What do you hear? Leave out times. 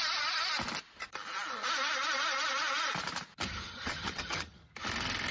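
Hand ratchet clicking rapidly as it drives a socket on a long extension, running nuts down onto the engine's valve cover studs. The clicking comes in several quick runs with short pauses between.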